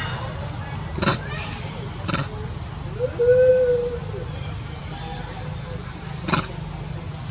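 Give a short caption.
Outdoor forest ambience: a steady low rumble under a steady high pulsing buzz.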